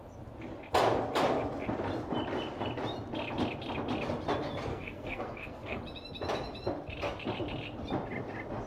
Wyspa Sobieszewska, Gdańsk, Poland - Most i ptak
Dźwięki mostu i ptaków. rec Rafał Kołacki
24 May 2016